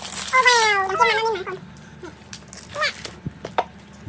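A small child's voice: one drawn-out, high, wavering call lasting about a second, starting half a second in, then a short high sound near the middle. Light clicks of plastic toys and packaging being handled sound throughout.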